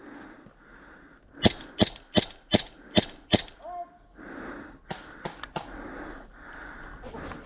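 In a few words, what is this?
airsoft gun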